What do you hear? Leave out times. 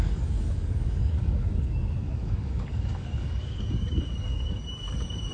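Car driving on the road, heard from inside the cabin: a steady low engine and road rumble.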